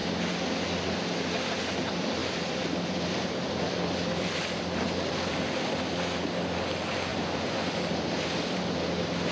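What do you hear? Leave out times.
A motorboat's engine running at a steady hum under heavy wind noise on the microphone, with water rushing past the hull.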